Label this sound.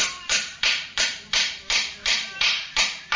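wood rasping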